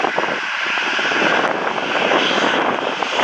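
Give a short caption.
Boeing 737-700's CFM56-7B turbofan engines running at taxi power as the airliner turns on the runway: a steady jet rush.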